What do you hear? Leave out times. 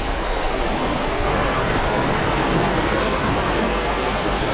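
Ocean surf washing onto a beach.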